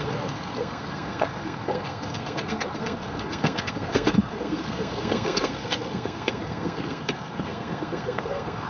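Scattered clicks and light knocks of small bicycle parts and tools being handled during BMX bike assembly, the loudest a close pair about halfway through. A bird coos faintly in the background.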